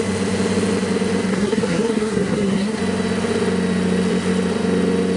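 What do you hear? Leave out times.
Cheerson CX-20 quadcopter's brushless motors and propellers humming steadily in flight, heard from the drone's onboard camera.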